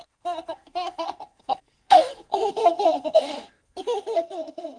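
A young child laughing and giggling in short high-pitched bouts, loudest about two seconds in.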